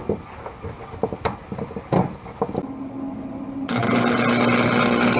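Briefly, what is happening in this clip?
Knocks and clinks of steel square-tube pieces being clamped together.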